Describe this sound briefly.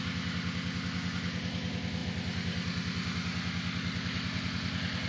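A 2002 Chrysler Concorde's engine idling steadily, heard close up in the engine bay, with a hiss over it. The owner finds the idle a bit high and inconsistent and suspects a major vacuum leak.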